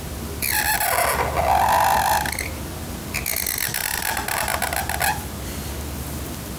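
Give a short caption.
Reed pen (qalam) scratching across paper in three strokes.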